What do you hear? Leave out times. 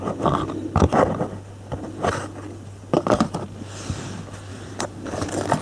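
Clear plastic parts bags crinkling and rustling as they are handled, in short scattered bursts with a few sharp clicks.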